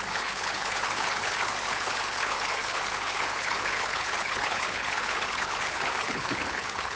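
Large theatre audience applauding, many hands clapping steadily in a dense mass.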